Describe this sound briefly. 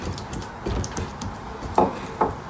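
Oiled hands pressing and patting soft naan dough in a glass bowl: a scattering of light taps and clicks.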